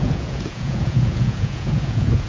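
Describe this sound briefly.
Thunderstorm: steady heavy rain with rolling thunder.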